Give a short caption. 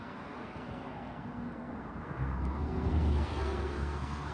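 A vehicle driving past.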